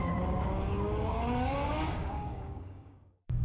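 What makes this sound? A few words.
car engine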